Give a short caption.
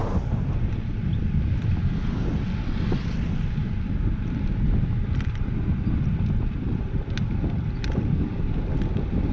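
Wind buffeting the microphone of a camera on a moving bicycle, a steady heavy rumble, with road and tyre noise underneath.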